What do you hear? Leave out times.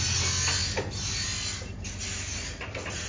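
Sawmill machinery running.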